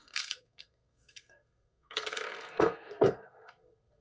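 Small metal parts of a laser bore sight, brass pieces and button batteries, clicking and clinking against a hard tabletop as they are handled: one light click, then about two seconds in a rattling clatter of about a second and a half with two sharp clinks near its end.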